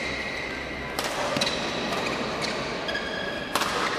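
A badminton rally: three sharp racket strikes on the shuttlecock, the loudest right at the start, one about a second in and one near the end, with shoes squeaking on the court between them.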